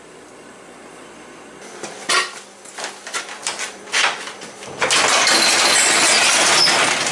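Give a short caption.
Sectional garage door being pushed open by hand.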